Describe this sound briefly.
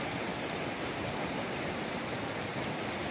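Shallow mountain river rushing over a stony bed.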